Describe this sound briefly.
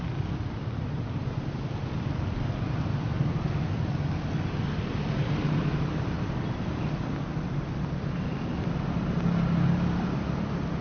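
Road traffic on a rain-wet highway: vehicles passing with engine hum and tyre hiss over a steady wash of noise.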